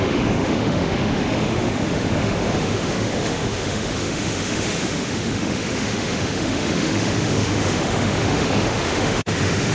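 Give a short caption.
Steady rush of sea water churned up at a ship's bow, with wind buffeting the microphone.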